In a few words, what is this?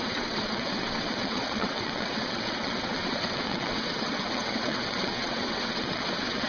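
waterfall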